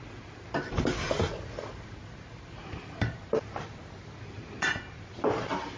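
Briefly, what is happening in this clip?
Metal knife scraping and clinking against a metal baking pan and an enamel plate as baked buns are lifted out.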